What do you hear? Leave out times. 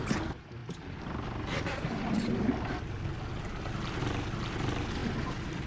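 Twin Suzuki 140 outboard motors running at low speed, a steady low drone, with water washing around the stern.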